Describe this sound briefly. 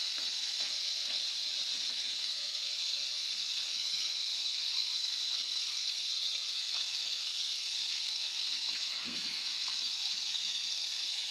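Steady high-pitched hiss, with a few faint taps and scrapes as a stone stair tread is pressed and shifted into wet mortar.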